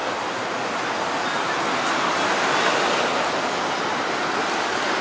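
Steady city street ambience: an even hiss of traffic on the avenue, with no single vehicle standing out.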